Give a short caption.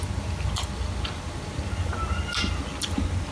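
A man chewing a mouthful of fried instant noodles close to the microphone.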